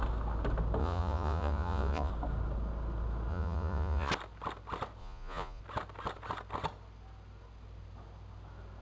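Airsoft gun firing about ten quick shots in a row, each a sharp snap, over roughly two and a half seconds. Before the shots, a steady low rumble with a few faint clicks; the rumble stops when the shooting begins, about four seconds in.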